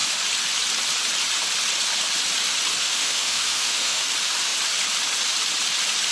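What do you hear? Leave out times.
Small waterfall falling in thin strands onto rock, a steady splashing hiss of water.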